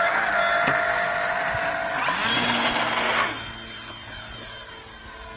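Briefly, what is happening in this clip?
Electric motor and propeller of a Sea Star EP radio-control model plane.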